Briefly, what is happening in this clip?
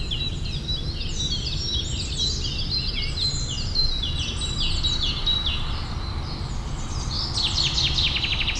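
Several small birds singing at once, a continuous tangle of quick chirps, trills and falling whistles, over a faint low rumble of wind or distant traffic.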